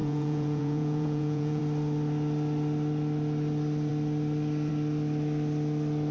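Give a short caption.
Outboard motor on a small aluminium boat running at a steady throttle, a constant even drone that does not rise or fall.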